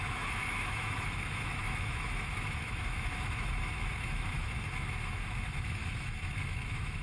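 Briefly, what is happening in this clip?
BMW R1200RT motorcycle's flat-twin boxer engine at a steady cruise under heavy wind rush and road noise.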